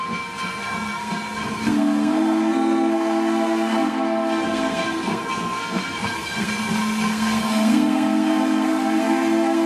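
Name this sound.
steam locomotive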